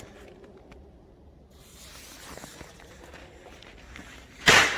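A firecracker going off with one sharp, short bang about four and a half seconds in, after a few quiet seconds.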